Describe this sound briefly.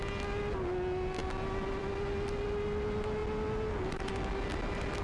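Kawasaki Ninja ZX-10R's inline-four engine, with an SC Project exhaust, accelerating hard from a stop.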